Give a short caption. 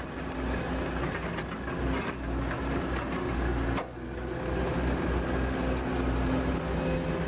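Volvo crawler excavator's diesel engine running steadily under working load as the machine handles tree stumps and brush.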